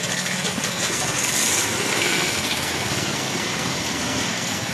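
An engine idling steadily, a low even rumble with no change in speed.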